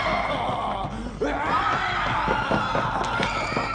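Several people shouting and screaming over one another, with a short lull a little after a second in.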